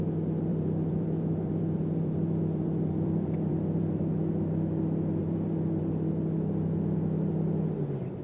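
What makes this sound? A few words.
machine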